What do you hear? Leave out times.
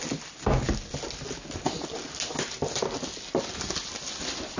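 Clear plastic shrink wrap crinkling and crackling as it is peeled off a cardboard box.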